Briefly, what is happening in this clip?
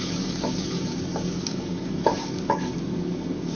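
Wooden spatula scraping and tapping a frying pan as cooked salmon and onion is scraped out into a bowl.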